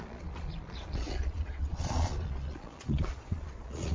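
Eating noises from people eating out of bowls with chopsticks: a few short mouth sounds, the clearest about three seconds in, over a low steady rumble.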